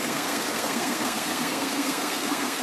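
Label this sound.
stream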